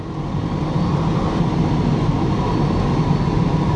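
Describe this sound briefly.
Steady rush of airflow around the cockpit of a Schleicher K8 glider in flight.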